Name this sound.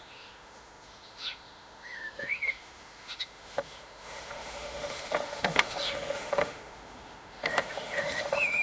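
plastic wrapper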